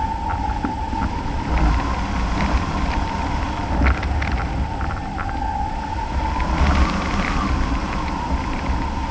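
Airflow rushing and buffeting over a hang glider's wing-mounted camera in flight, a steady low rumble of wind on the microphone. Through it runs a continuous high hum that wavers in pitch and rises briefly about six and a half seconds in, with a few small clicks.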